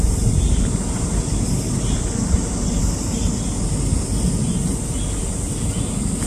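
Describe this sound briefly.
Steady high-pitched insect chorus, unbroken throughout, over a low rumbling noise.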